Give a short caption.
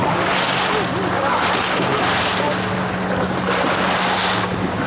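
A small boat's motor running with a steady low hum, under wind buffeting the microphone and water washing against the hull.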